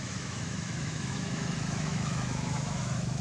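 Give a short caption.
Steady low rumble of motor traffic running without a break, with a faint hiss above it.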